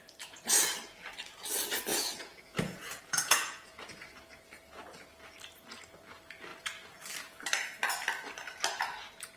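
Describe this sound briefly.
Close-up eating sounds: stir-fried noodles sucked in and chewed, with wooden chopsticks knocking and scraping against a stainless-steel bowl.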